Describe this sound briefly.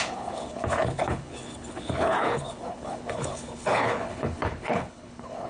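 Walnut foregrip and rifle parts being handled and fitted together against a plastic lid.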